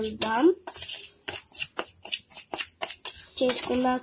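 A utensil clinking and scraping against a steel mixing bowl in a run of quick, irregular taps while flour is being stirred.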